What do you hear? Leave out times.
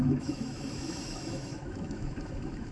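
Underwater sound picked up by a camera's microphone: a steady low rumble of water, broken by a few short hissing bursts and a few louder bubbling surges.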